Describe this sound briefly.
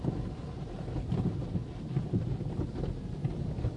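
Car wash running.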